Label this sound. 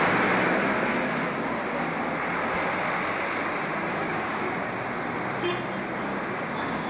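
traffic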